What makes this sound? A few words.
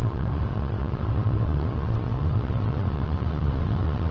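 car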